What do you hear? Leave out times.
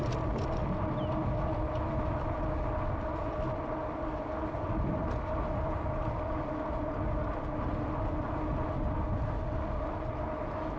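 Riding an e-bike: a steady low rumble of wind on the action-camera microphone and tyres on the pathway, under a steady whine from the e-bike's motor.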